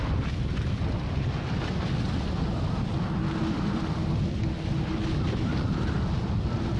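Wind buffeting the microphone over the rush and splash of water peeling off a Hobie 16 catamaran's hull as it sails at speed. A faint steady hum comes in about three seconds in.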